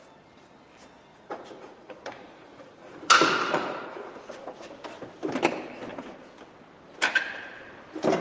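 Hollow knocks and clatter of a radiator and plastic fan shroud assembly being handled and fitted into place: a few light clicks, then several louder, ringing knocks from a little past a third of the way in.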